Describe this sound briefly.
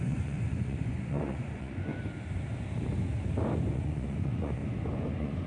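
Ocean surf breaking and washing up a sandy beach, heavily overlaid by wind buffeting the microphone in a low rumble with several stronger gusts.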